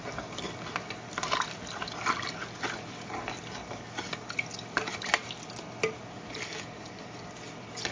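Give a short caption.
A spoon stirring broth in a pot: irregular sloshing and splashing with light knocks of the spoon against the pot, over a steady low hum.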